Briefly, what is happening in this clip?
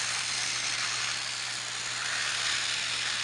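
Battery-powered Trackmaster toy train running steadily on its track, its small electric motor giving a constant hum under a continuous rattle.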